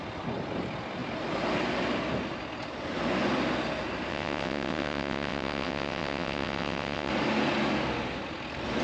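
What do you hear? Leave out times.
Lifted pickup truck's engine running at low speed under load, swelling louder in several surges of throttle as the truck creeps a front tyre up a steel flex ramp.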